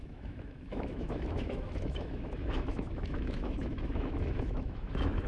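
Wind rushing over the microphone of a camera on a Specialized Stumpjumper Evo mountain bike descending a dirt flow trail, with tyre noise and many short knocks and rattles from the bike over bumps. It gets louder about half a second in.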